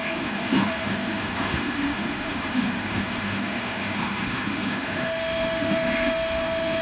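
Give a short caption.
White cotton gloves rubbing against a watch's rubber strap and case as it is handled and turned, with a couple of light knocks. Under it run a steady tone and a fast, even, faint ticking.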